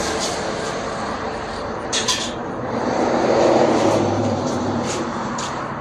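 A machine running with a steady low drone that swells about three seconds in, with a short sharp click near the middle.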